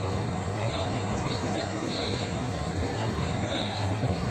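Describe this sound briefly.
Small birds chirping in short, scattered high calls over a steady low outdoor rumble.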